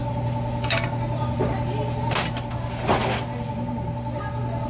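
Light metallic clinks and clicks of engine parts being handled on the open twin-cam cylinder head of a Suzuki K6A engine, three sharp ones with the loudest midway, over a steady background hum.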